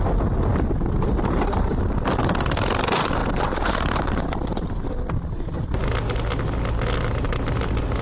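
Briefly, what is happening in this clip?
Cars on the road heard from inside through dashcams: dense, steady road and engine noise, with stretches of skidding tyre noise, broken by cuts between clips.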